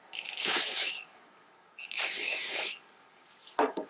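Two hissing sprays from a small hand-held spray bottle, each about a second long, with a gap of about a second between them. A brief sharp sound follows near the end.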